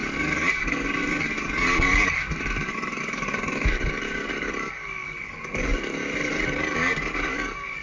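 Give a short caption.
2003 Suzuki RM 250's single-cylinder two-stroke engine, heard from on the bike, revving hard and backing off again and again, its pitch climbing and falling with each burst of throttle.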